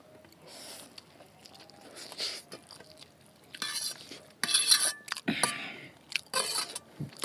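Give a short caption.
Eating at close range: a fork clinking and scraping on a stainless-steel plate, with chewing of Maggi noodles and parotha in many short, irregular clicks.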